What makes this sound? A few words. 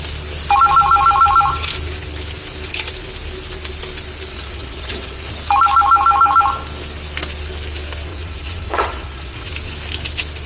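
telephone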